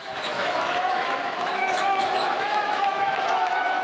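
Live basketball game sound in a gymnasium: a ball bouncing on the hardwood court, with sharp ticks, over a steady murmur of crowd voices. It fades in from silence at the start.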